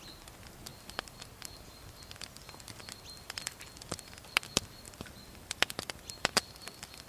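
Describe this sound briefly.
Wood fire crackling with irregular sharp pops of varying loudness.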